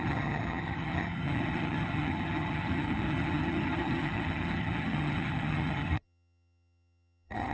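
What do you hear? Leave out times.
The small-block V8 of an SK modified race car runs hard under racing load, heard from on board over the open engine. Its note rises and falls through the corners.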